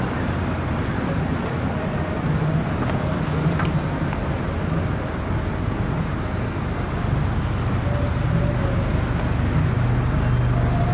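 Road noise of a car running nearby, its low engine hum growing louder in the second half over a steady outdoor rumble.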